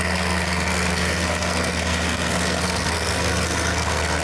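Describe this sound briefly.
Diesel engine of a 1955 Caterpillar No.6 Traxcavator crawler loader running steadily under load as it pushes earth with its bucket.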